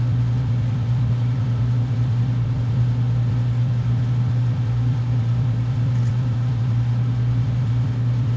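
Steady low machine hum with a faint hiss from a human centrifuge standing idle at about 1 G, before its arm starts spinning.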